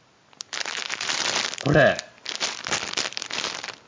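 A clear plastic gift bag crinkling as hands handle and open it, in dense continuous rustling that starts under a second in. A short spoken word cuts through about two seconds in.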